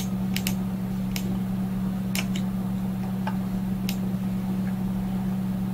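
Scattered sharp clicks from a computer mouse, about ten spread unevenly through the stretch, over a steady low hum.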